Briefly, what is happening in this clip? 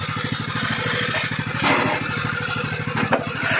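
Small petrol engine running steadily, driving a concrete block-making machine, while a rake scrapes wet concrete into the mould.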